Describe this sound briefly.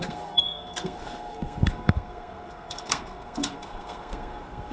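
Scattered clicks, taps and rustles from hands handling electrical wires and parts at an air handler.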